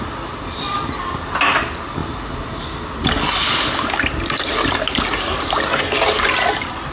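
A long plastic spoon stirring tapioca pearls in sugared water in an aluminium pot, the liquid swirling and splashing, starting about two and a half seconds in after a single knock. The stirring mixes in freshly added sugar so the pearls absorb the sweetness.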